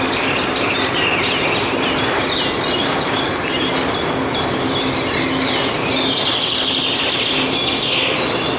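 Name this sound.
bird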